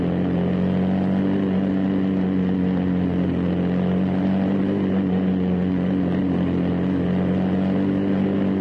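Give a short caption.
Briggs & Stratton Animal single-cylinder four-stroke racing engine running hard at high revs under race load, heard from onboard the car.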